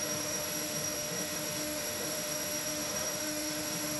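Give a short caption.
Aérospatiale Gazelle helicopter's turboshaft engine running on the ground during start-up, with the rotor turning: a steady high whine over a steady hum and a rushing noise.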